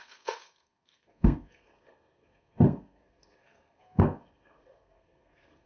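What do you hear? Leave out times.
Aluminium foil crinkling and rustling as it is taken off a round metal cake pan, in a run of short crackly bursts.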